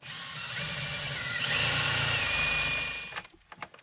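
Cordless drill with a step bit boring a hole through plastic dash trim; the motor whine rises in pitch partway through and stops after about three seconds, followed by a few light clicks.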